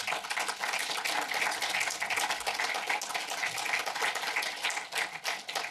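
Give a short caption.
Audience applauding.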